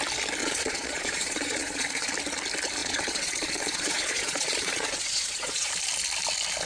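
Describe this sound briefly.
Water running or pouring steadily into a container.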